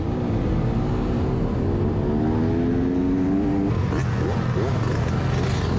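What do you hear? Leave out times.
Dirt bike engines running and revving during a street ride.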